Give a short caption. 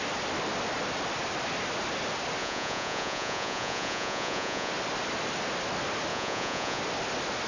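Loud, steady hiss like static from a cheap action camera's recording, even across the high frequencies with little bass and no change in loudness.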